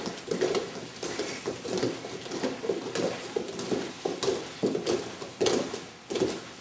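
Bare feet of several people stepping on foam martial-arts mats during a walking drill: a steady run of soft thuds.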